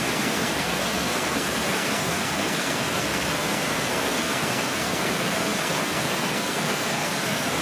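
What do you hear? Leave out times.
Waterfall pouring over rock into a shallow plunge pool: a steady, unbroken rush of falling water.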